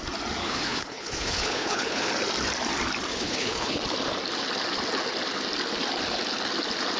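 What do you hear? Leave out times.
Small mountain creek running steadily, water spilling over a little drop into a pool.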